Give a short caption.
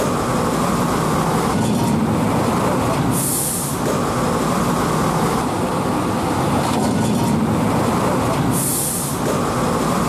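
Heavy diesel goods trucks running slowly past in a line of traffic, their engines rumbling steadily.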